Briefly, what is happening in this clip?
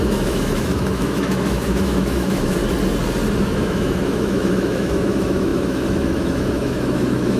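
Sunward mini excavator's diesel engine running steadily at an even pitch while the machine digs.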